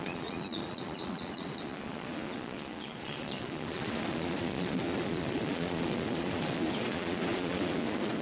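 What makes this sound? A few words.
surf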